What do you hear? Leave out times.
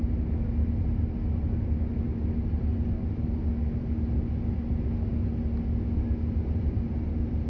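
Airbus A380's four jet engines at takeoff thrust, heard from the cabin over the wing during the takeoff roll and initial climb: a loud, steady rumble with a strong low hum that holds unchanged throughout.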